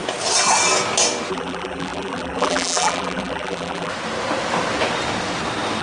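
Metal spatula scraping and clattering against a metal kadai as a thick ash gourd curry is stirred and tossed. There are scrapes near the start, around half a second in and about two and a half seconds in, and it is quieter after that.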